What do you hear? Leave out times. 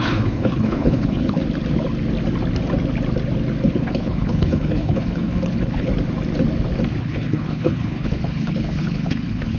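Kayak paddling on calm canal water: the paddle dipping, water trickling and gurgling off the blades and hull, over a steady low rumble.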